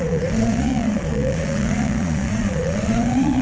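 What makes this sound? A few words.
motor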